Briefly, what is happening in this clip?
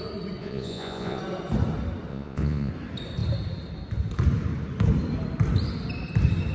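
A basketball dribbling on an indoor court, repeated bounces echoing in a large sports hall, with rubber-soled shoes squeaking on the floor as players run.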